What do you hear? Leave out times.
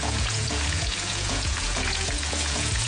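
Oil sizzling in a nonstick wok as garlic, ginger and chopped red onion fry, with a wooden spoon stirring and scraping through them.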